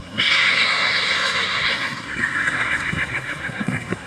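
A horse whinnying, one long high call of about three seconds that steps down in pitch partway and ends in a trembling quaver, over the hoofbeats of a pony cantering on grass.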